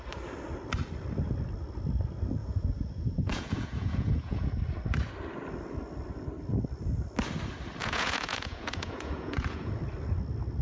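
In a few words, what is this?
fireworks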